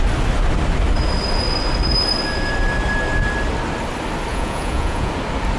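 Low, steady rumble of city traffic with a noisy hiss. About a second in comes a thin, high-pitched squeal lasting over a second, and a lower squeal follows just after it.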